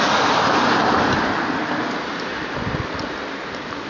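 A vehicle passing on the road: a rushing noise that swells to a peak about a second in and then slowly fades away.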